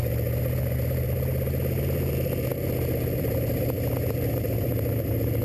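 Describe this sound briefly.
Rat rod engine with Stromberg carburettors on a home-built intake, running as the car is driven. Its note rises and falls with changes in speed.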